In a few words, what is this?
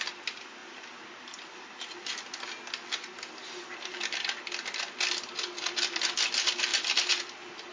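foil packet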